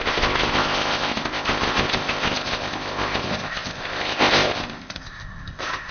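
Lump charcoal clinking and rattling as it is handled in the firebox of a kamado grill being readied for lighting, a dense run of small clicks and crackles, with a short ringing tone about four and a half seconds in.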